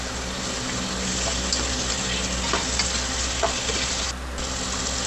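Pork pieces frying in oil in a nonstick pot, sizzling steadily while being stirred with plastic spatula-tongs, with a few light clicks of the utensil against the pot.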